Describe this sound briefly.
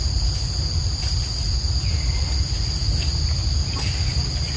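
Steady high-pitched drone of insects, likely cicadas or crickets, over a low rumble, with a few faint clicks.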